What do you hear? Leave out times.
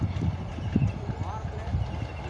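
A passing train's wheels clattering over rail joints.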